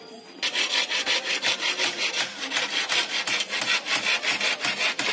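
Hand saw cutting through bamboo, quick even back-and-forth strokes that start suddenly about half a second in and keep going.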